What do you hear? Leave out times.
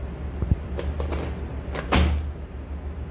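Plastic oats packet crinkling as it is handled.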